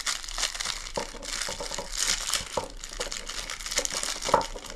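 Plastic bubble wrap crinkling and crackling in irregular bursts as hands unwrap a small aluminium motorcycle spotlight.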